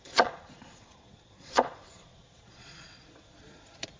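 A knife chops through raw potatoes against a wooden tabletop: two sharp chops about a second and a half apart, then two lighter knocks near the end.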